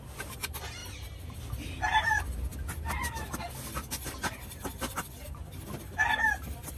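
Chickens clucking, with three short calls over the continual scraping and chipping of a knife and a bolo blade stripping bark from wooden sticks.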